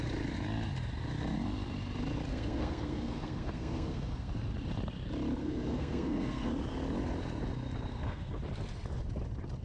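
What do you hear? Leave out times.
Off-road motorcycle engine running under load, its revs rising and falling continually.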